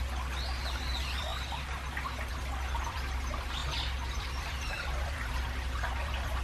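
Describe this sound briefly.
Shallow stream trickling between concrete channel walls over a steady low rumble of traffic from a busy road bridge nearby.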